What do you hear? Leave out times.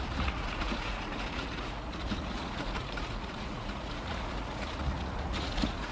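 Wind buffeting the microphone of a bike-mounted camera on the move, over the steady rolling of bicycle tyres on a dirt and gravel path.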